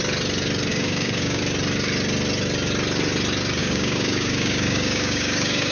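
Outrigger boat's inboard engine running steadily while under way, a constant drone with the wash of water along the hull.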